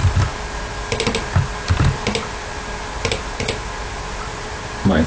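Computer keyboard typing: a few short clusters of keystrokes separated by pauses.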